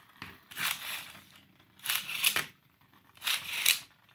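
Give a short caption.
Metal Beyblade spinning tops launched onto a plastic tray.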